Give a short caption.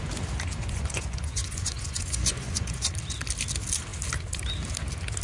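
Orange tabby cat licking a lickable paste treat from a squeeze tube: many quick, irregular small wet clicks and smacks over a low steady rumble.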